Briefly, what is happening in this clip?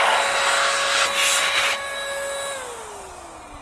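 Chemical Guys ProBlow handheld car dryer running at full speed, its motor whining steadily over a loud rush of air as it blows water out of a car's fuel filler recess.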